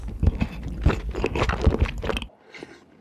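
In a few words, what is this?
eating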